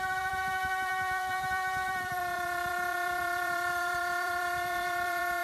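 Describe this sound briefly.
An FPV Model MC2204 2300kv brushless motor spinning a 5x4 propeller on a 4-cell LiPo, run up to half throttle on a thrust test stand.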